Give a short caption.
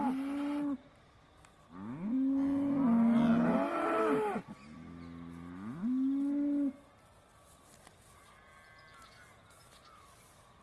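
Aussie Red dairy cows mooing.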